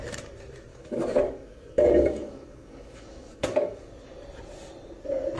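Kitchen clatter from cookware being handled on a gas stovetop: a series of separate knocks and clunks, the loudest a little over one and a half seconds in.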